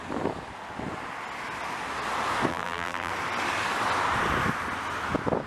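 Highway traffic passing close by, tyre and engine noise swelling as a vehicle goes past about four seconds in.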